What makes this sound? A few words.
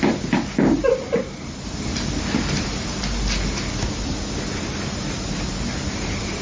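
tortoise claws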